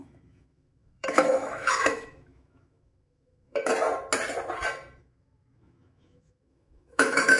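Metal spoon scraping and clinking against the inside of a pressure cooker while cooked rice is scooped out into a steel bowl, in three short bursts with pauses between.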